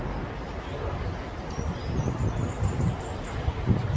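A small bird chirping in the background, a quick run of short high chirps starting a little before halfway through, over low outdoor rumble. A brief soft bump near the end is the loudest moment.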